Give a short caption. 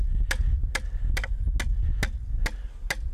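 Hammer tapping a pin into a hole drilled through a wooden fence post.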